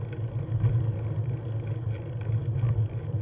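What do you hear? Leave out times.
Vehicle engine and running noise droning steadily while driving.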